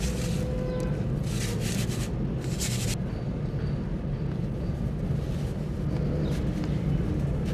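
Fine dry sand showering down onto wet sand blocks in a tub of water, in several hissing bursts over the first three seconds. After that comes softer crumbling and squishing of wet sand by hand in the water, over a steady low rumble.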